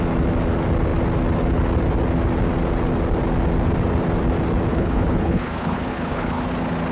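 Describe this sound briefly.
Steady drone of an aircraft engine with a constant hum, heard from aboard the aircraft.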